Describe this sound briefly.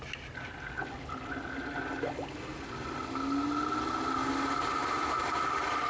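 A few small clicks of the pump's power leads being handled.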